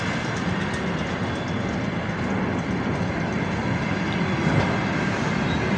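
Container freight train's flatcars rolling past, a steady rumble of steel wheels on the rails.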